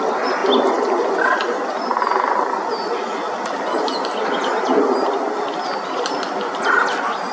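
Eurasian jay calls: a few short, harsh calls about two seconds in and again about seven seconds in. Thin, high chirps of small birds run throughout, over steady background noise.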